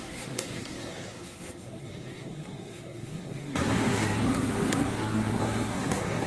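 Roadside traffic noise at night: a steady hiss of vehicles on the road. About three and a half seconds in it turns abruptly louder, with a strong low rumble.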